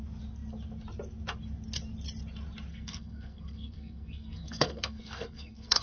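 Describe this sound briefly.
Scattered clicks and taps of a spoon on a plate as potato masala filling is spread onto burger buns. A bird gives a few short rising chirps.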